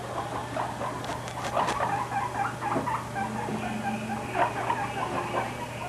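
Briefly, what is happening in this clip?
Two long-haired guinea pigs moving about on carpet: quiet, scattered patter and small clicking sounds.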